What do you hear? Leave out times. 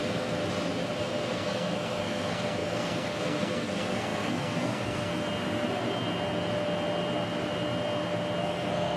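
Plastic film squeezing dryer line running steadily: a loud, even machine drone with a steady high whine running through it.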